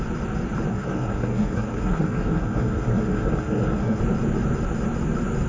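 Steady low rumble and hiss of forest ambience picked up by a trail camera's microphone, with a faint fast regular ticking high in pitch throughout.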